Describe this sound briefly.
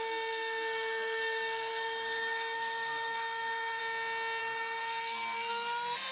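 Porter-Cable router spindle on a CNC router running with a steady high-pitched whine as its bit carves engraved lettering into a wooden board.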